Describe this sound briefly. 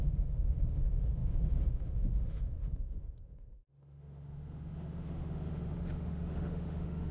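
Jeep Grand Cherokee ZJ running at low speed on a gravel trail, a steady engine and drivetrain rumble heard inside the cab, with a few short voice sounds.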